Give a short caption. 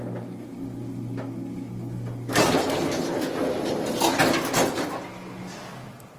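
Westinghouse hydraulic elevator in motion: a thump.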